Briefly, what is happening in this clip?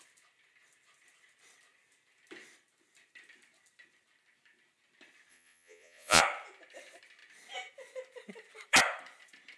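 Corgi barking at a toy hamster.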